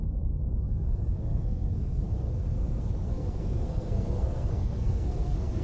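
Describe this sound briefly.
Low, steady rumbling drone with no speech.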